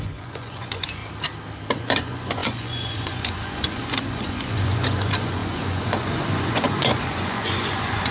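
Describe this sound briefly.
Irregular metallic clicks and clinks of a ratchet wrench and long socket extension working the cylinder head bolts loose.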